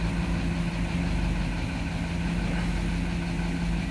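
Toyota Sequoia V8 idling steadily, a low even hum heard from inside the cab. Its cylinder 2 misfire has been repaired with a new ignition coil.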